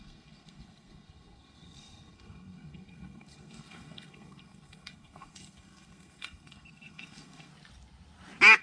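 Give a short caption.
Mallard duck call blown in three runs of loud, evenly spaced quacks.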